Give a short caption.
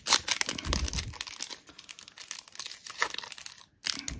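Trading-card pack wrapper being torn open and crinkled by hand, a stubborn pack that is hard to open, in two spells of tearing and crackling rustle with a brief pause between.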